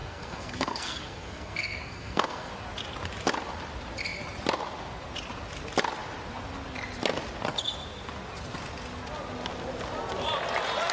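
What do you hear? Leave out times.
Tennis balls struck back and forth by rackets in a rally.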